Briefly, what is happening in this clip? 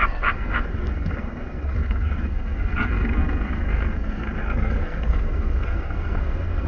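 Luge cart rolling fast down a concrete track: a steady rumble of its wheels on the concrete and wind buffeting the microphone.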